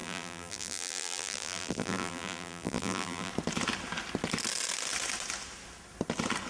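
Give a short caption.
Brothers Pyrotechnics Hitman, a 16-shot Category 2 combination roman candle barrage, firing a string of sharp shots.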